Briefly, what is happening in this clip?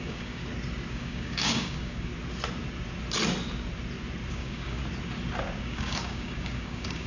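Plastic Milwaukee tool case and the parts inside it being handled as it is unpacked: scattered sharp clicks and knocks, about half a dozen, over a low steady hum.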